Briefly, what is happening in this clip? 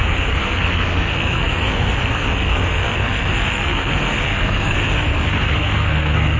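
Steady, loud rush of a creek in flood, its churning brown water running high under a road bridge, nearly up to the deck. A low rumble comes and goes underneath.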